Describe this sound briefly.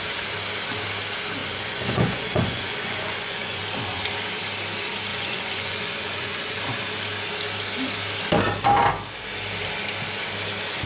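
Kitchen tap running steadily into a stainless steel sink while pasta is drained into a colander, with a few clanks of the pot and colander against the sink.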